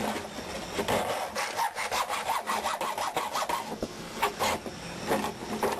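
Small hand saw cutting into split PVC pipe with quick back-and-forth strokes, about three a second. A brief pause comes in the middle, then a few more strokes.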